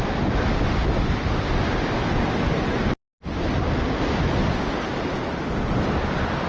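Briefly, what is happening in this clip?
Wind buffeting the microphone over surf breaking on a sandy beach, a steady rushing noise with gusty low rumbles.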